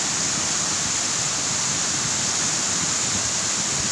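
The Ciliwung River in flood, its water rushing steadily past; the river is swollen and still rising.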